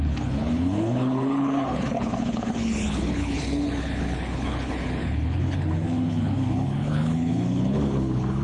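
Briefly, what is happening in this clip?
Supercar engines revving and pulling away at low speed, the pitch climbing and falling repeatedly.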